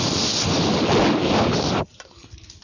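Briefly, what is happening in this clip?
Cyclone wind gusting against the microphone.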